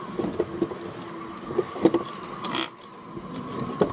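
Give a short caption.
Plastic remote throttle control of an electric outboard being handled and seated on its deck pedestal: scattered clicks and knocks.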